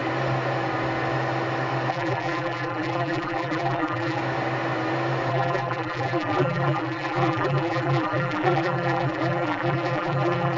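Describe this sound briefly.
Ponsse forest harvester's engine and hydraulics heard from inside the cab: a steady drone whose pitch wavers slightly now and then as the crane works.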